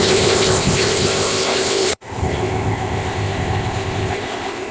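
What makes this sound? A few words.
gushing water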